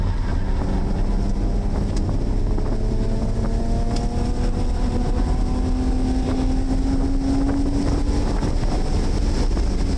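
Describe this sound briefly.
BMW E46 track car's engine heard from inside the cabin at speed, its note climbing in pitch under acceleration and dropping back several times for gear changes and braking into corners, over steady wind and road noise.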